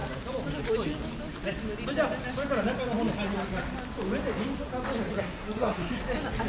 nikkō, tōshō-gu shrine, walkway - nikkō, tōshō-gushrine, walkway
on the walkway to the famous traditional nikkō tōshō-gū shrine, build 1636 - footsteps on the stoney uphill path, two guides explaining the location to japanese visitors
international city scapes and topographic field recordings